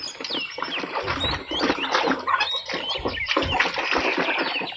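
Birds chirping, with many short irregular clicks and scrapes underneath.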